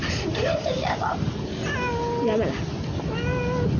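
Kittens meowing: three short meows, the first wavering in pitch, the next two held at a steady pitch.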